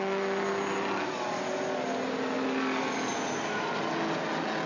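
Engines of a pack of mini big-rig race trucks running hard on a dirt oval, several engine notes overlapping, some holding steady while others rise and fall.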